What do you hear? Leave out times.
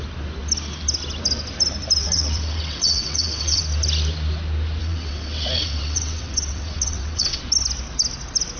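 A jilguero (a South American finch) singing in runs of rapid, high, sharply falling notes.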